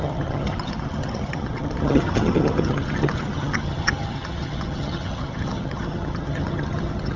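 Cat licking Churu paste from a plastic spoon: small wet clicks of its tongue over a steady low outdoor rumble, with a louder low burst about one and a half seconds in.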